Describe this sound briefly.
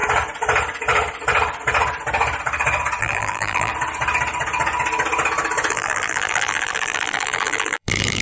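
Vehicle engine sounds in three parts, changing at two abrupt cuts.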